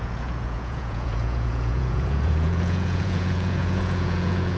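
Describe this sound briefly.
Komatsu D61PX crawler dozer's 116 kW diesel engine running steadily as it pushes topsoil.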